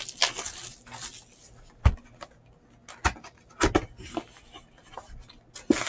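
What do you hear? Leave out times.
A sealed trading-card box and its plastic card-pack wrappers being torn open by hand: several bursts of ripping.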